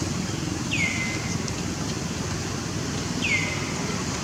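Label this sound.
animal call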